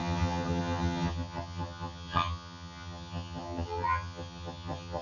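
A rustling noise that cuts off suddenly about a second in, then chickens clucking softly, with a few short higher calls.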